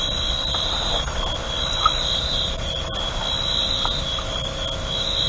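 Night insects calling: a high pulsing chirp about once a second over a faster, lower trill, with a low steady rumble underneath. A single sharp click sounds about three seconds in.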